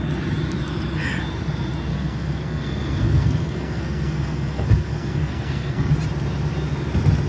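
A car driving on the open road, heard from inside the cabin: a steady low rumble of engine and tyre noise that swells now and then.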